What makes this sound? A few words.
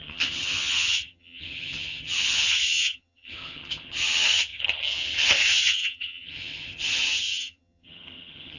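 goose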